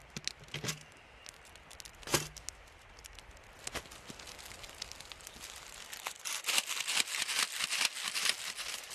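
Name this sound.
plastic bag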